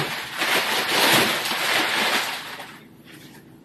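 Crumpled brown packing paper rustling and crackling as it is pulled from a cardboard box, dying away about three seconds in.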